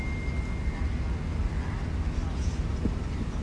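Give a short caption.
Outdoor cricket-ground ambience with a steady low rumble.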